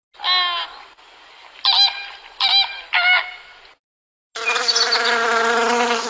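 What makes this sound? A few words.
animal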